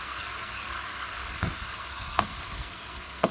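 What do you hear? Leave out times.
Pork shoulder steaks sizzling steadily in oil, butter and their own juices as the liquid in the pan cooks off.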